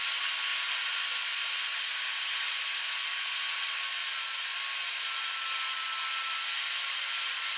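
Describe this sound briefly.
DeWalt jobsite table saw ripping through a sheet of plywood.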